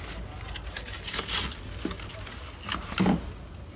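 Cardboard beer-can pack being torn open and rustled, then aluminium cans knocking as they are pulled out, the loudest clunk about three seconds in.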